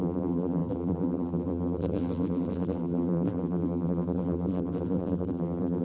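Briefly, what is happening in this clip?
Steady drone of a jet airliner cabin at cruise: engine and airflow noise heard beside the window.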